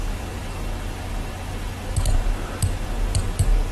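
A handful of light, short clicks from a computer mouse over a low, steady hum of room noise.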